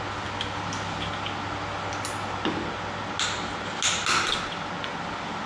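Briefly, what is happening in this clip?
Lug-bolt caps being prised off a car wheel and set down on the concrete floor.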